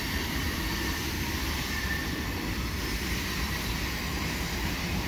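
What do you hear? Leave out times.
Freight train cars rolling over a railway bridge in a sharp curve, with a steady low rumble and high wheel squeals that come and go as the wheel flanges grind against the rail.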